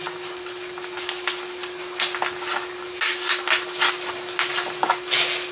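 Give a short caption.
Small wooden pen boxes being handled and set down on a workbench: scattered light wooden taps and clicks.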